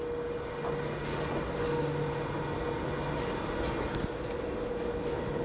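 Roller coaster machinery giving a steady mechanical hum, with a constant mid-pitched tone over it.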